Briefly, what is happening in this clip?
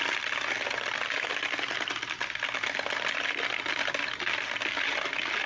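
Hypnogizmo bead toy turned by hand: many small beads run down its criss-crossing strings and drop, making a dense, continuous clicking rattle.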